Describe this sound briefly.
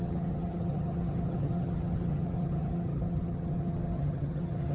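Tour boat's engine running steadily under way, a low drone with a constant hum over a wash of wind and water noise.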